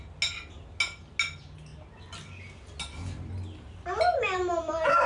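Metal spoons clinking against ceramic plates, a few light clinks about half a second apart, then scattered softer taps. About three and a half seconds in, a rooster starts crowing, one long call that runs past the end and is the loudest thing heard.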